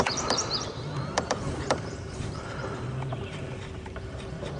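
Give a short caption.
Songbirds chirping faintly.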